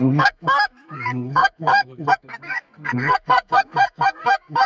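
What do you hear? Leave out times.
Hand-blown goose call working a flock: a fast, loud run of clucks and honks in quick bursts, with short pauses between strings of notes.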